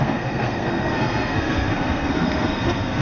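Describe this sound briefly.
Low-floor electric tram running past on street track: a steady rumble of steel wheels on the rails with a faint high steady whine, and a few sharp clicks scattered through it.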